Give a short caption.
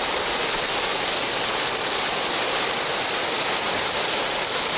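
Rushing whitewater of a river rapid: a steady, loud hiss of churning water.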